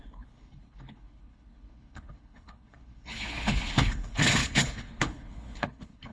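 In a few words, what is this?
power drill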